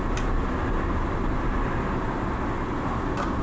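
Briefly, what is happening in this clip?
A WD My Passport portable hard drive's plastic case being pulled apart by hand, with a few short clicks as it comes loose, over a steady low rumble.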